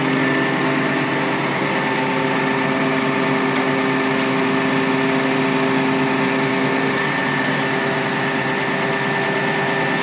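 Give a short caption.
Fire engine hydraulic platform running: a steady mechanical hum of the truck's engine and hydraulic pump powering the boom, with several held tones.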